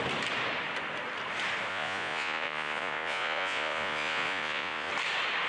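Ice hockey game in play: a steady wash of rink noise from skates on the ice, with sharp clacks of sticks and puck several times.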